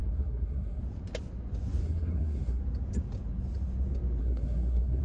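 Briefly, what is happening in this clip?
Car driving, heard from inside the cabin.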